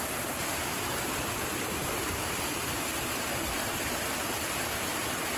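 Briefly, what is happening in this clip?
Creek water pouring down a small waterfall over rocks, making a steady, unbroken rushing noise.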